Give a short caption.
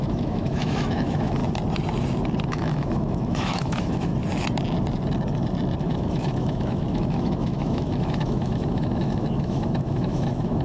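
Steady low drone of an Airbus A330-300 with GE CF6 engines at high-altitude cruise, heard inside the passenger cabin as a blend of engine hum and airflow over the fuselage.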